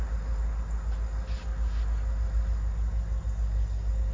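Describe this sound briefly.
A CSX SD40-2's EMD 16-cylinder two-stroke diesel approaching, a low rumble that grows steadily louder.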